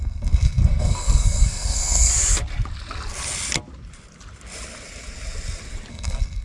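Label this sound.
wind and water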